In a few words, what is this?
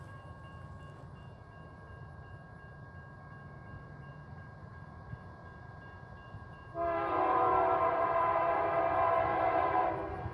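train horn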